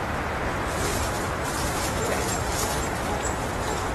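Dogs shifting about on dry fallen leaves, giving a light rustle over steady outdoor background noise, with a few faint high bird chirps.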